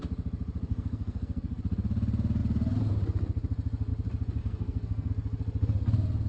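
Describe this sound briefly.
ATV engine running as the quad is ridden along a rough trail, rising in pitch and loudness in several swells of throttle.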